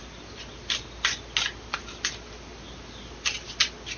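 Tarot cards being shuffled by hand, faint: quick, short swishes of cards sliding against one another, in two irregular runs with a pause of about a second between them.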